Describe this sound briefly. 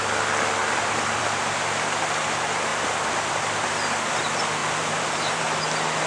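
Steady rushing noise with a faint low hum beneath it.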